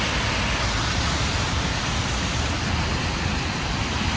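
Steady rain falling on a wet city street, an even hiss with road traffic under it.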